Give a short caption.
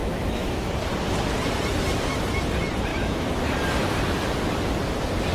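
Ocean surf: waves breaking and washing up in a steady rush.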